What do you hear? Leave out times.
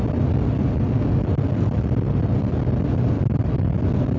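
Boeing 787-8 airliner heard from inside the cabin during landing: a steady rush of engine and air noise on final approach.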